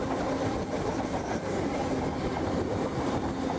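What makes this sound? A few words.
freight train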